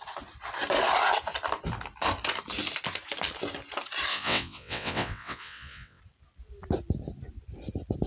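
Plastic Blu-ray case being handled and opened on a wooden table: rustling and scraping for several seconds, then a quick run of clicks and taps and one sharp click near the end.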